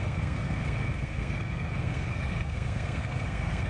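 1964 John Deere 3020 tractor's four-cylinder engine running steadily as the tractor drives slowly past, a low, even engine sound.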